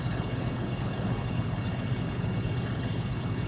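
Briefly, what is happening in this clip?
Steady low rumble of the Panama Canal lock's electric towing locomotives and the ship.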